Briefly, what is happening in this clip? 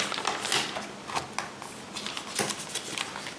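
Clear plastic pocket pages of a trading-card binder crinkling and rustling as a page is turned and cards are pressed into their pockets. Scattered small crackles.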